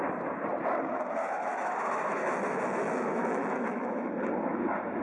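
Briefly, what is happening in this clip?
Panavia Tornado GR4 in flight overhead. Its two RB199 turbofan engines give a loud, steady rushing jet noise.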